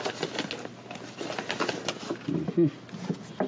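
Plastic bubble wrap crinkling and crackling in the hands as a new RV door handle is unwrapped, a run of irregular small crackles.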